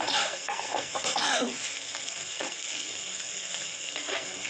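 Chopped onion, tomato and green chilli sizzling in hot oil in a wok, with a spoon clattering and scraping against the pan for the first couple of seconds, then steady frying.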